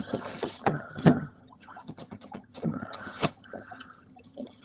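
Fishing tackle being handled at a boat's rod holders and bait board: a run of small clicks and knocks, with louder knocks about a second in and again near the middle, and brief rubbing sounds in between.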